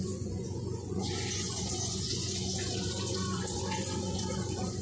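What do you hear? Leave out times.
Besan-battered banana-flower chops (mochar chop) deep-frying in hot oil in a kadai: a steady sizzling hiss with small crackles as the fresh batter fries.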